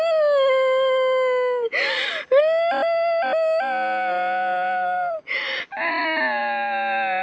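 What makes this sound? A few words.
crying boy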